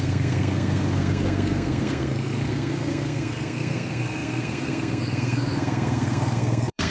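Steady low hum of motor vehicle engines, with faint voices mixed in; the sound cuts off suddenly near the end.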